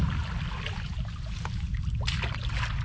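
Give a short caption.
Shallow water sloshing and trickling, with scattered small splashes, over a steady low rumble.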